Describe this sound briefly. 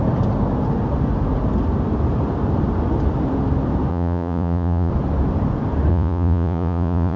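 Road traffic on a multi-lane road.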